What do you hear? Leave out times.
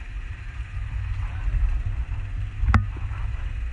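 Steady low rumble of an engine on an outrigger fishing boat, with a few sharp knocks.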